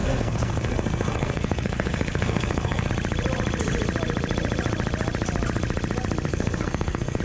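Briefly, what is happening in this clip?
A small engine running fast, its firing strokes making a rapid, even chatter with voices in the background.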